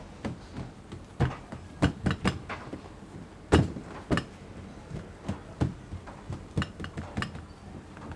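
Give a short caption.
Irregular knocks and slaps as dough is handled on a steel worktable.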